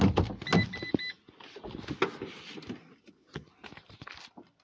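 Ram ProMaster van's driver door being unlatched and pushed open, with several sharp knocks and the van's warning chime beeping three times quickly about a second in. Another knock follows about two seconds in, then scattered light clicks.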